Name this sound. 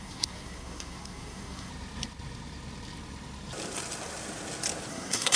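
plastic toy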